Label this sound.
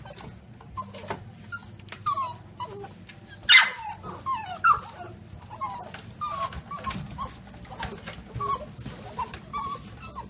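dog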